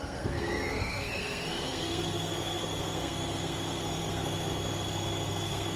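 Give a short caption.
Mazak CNC lathe spindle spinning up to about 2000 rpm with a rising whine, running steadily at speed with a low hum underneath.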